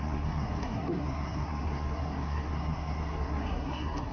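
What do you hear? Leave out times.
Forklift engine running under load.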